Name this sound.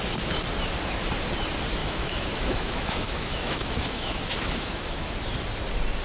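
fabric rustling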